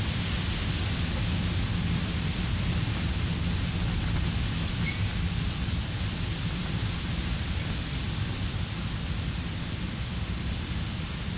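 Steady hiss of a thunderstorm's heavy rain and wind, swelling slightly about half a second in.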